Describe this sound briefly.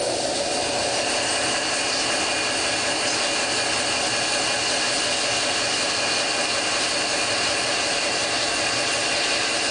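DN Solutions SMX 3100ST lathe drilling 6Al-4V titanium with a 2-inch Kennametal DFSP indexable drill under flood coolant: a steady machining whine over the hiss of spraying coolant.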